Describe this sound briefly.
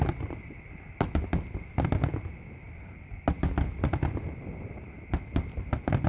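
Fireworks finale: a rapid barrage of aerial shells bursting.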